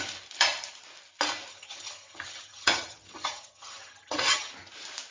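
Perforated steel spoon scraping and stirring dry red chillies around a frying pan as they roast. The strokes come about one a second.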